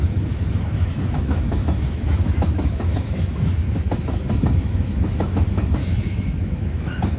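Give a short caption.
Freight cars of a manifest train rolling past at steady speed, a continuous low rumble with the rhythmic clickety-clack of wheels over rail joints and brief faint wheel squeals now and then.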